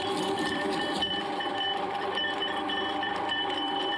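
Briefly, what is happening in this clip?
Twin-shaft shredder running with a steady whine while its toothed rotors crush green glass wine bottles, with scattered clinks and cracks of breaking glass.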